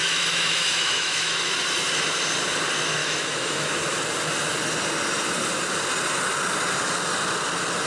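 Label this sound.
jet engine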